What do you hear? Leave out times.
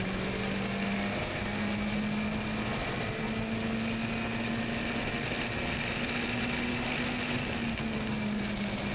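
In-car sound of a Skoda Fabia RS Rally2's turbocharged four-cylinder engine at full stage pace, holding a steady high pitch.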